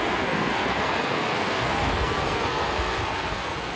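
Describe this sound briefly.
Ocean surf washing up a cobble beach, with a steady rushing hiss.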